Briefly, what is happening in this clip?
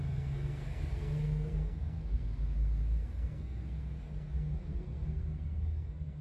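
Road traffic heard from a moving motorbike: an engine running steadily under a low rumble, with the hiss and hum of surrounding motorbikes and cars.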